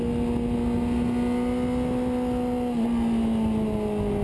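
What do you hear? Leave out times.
Yamaha YZF-R6 inline-four engine heard on board at track speed.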